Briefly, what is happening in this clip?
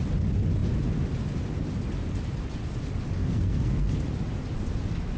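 Thunderstorm: steady rain with thunder.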